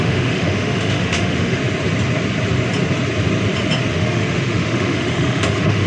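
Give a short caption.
Kitchen range hood exhaust fan running with a steady low rush.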